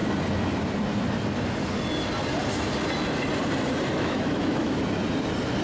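Double-stack intermodal well cars of a CSX freight train rolling past at speed: a steady noise of steel wheels running on the rails.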